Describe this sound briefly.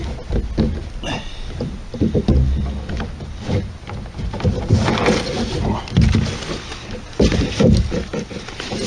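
Irregular knocks, taps and rustling from a fish being unhooked and handled on a plastic sit-on-top kayak.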